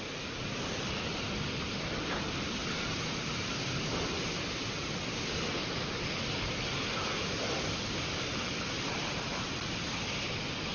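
Steady, even hiss of a robotic laser-welding line at work, with a high hiss that cuts in and out a few times.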